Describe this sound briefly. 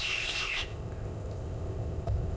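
Kitchen handling noises.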